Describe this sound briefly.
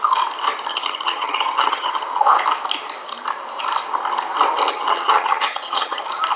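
Close mouth sounds of chewing dry cornstarch: a dense, continuous crackling and squeaky crunching as the powder is worked in the mouth.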